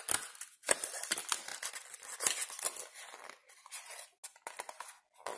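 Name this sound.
paper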